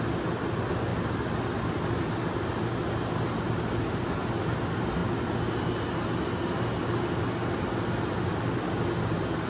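Giddings & Lewis VTC1250 CNC vertical boring mill running with its table spinning at about 100 rpm: a steady hum under an even hiss.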